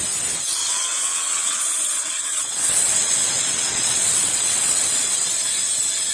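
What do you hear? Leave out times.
Angle grinder with a diamond cutting disc running at speed and cutting through a steel pipe. The grinder's loud, hissing cutting noise comes and goes as the disc bites.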